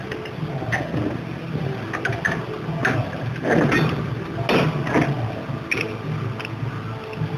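Scattered light metallic clicks and knocks of tap-and-die tools being handled on a workbench: a tap wrench and die holder picked up, set down and fitted together. A small cluster comes about three and a half seconds in, and the loudest knock about a second later.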